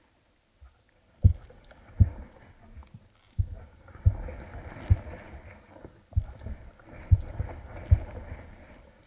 recording for ongoing Debris Ecology project: contact microphone on the found object - a bottle in water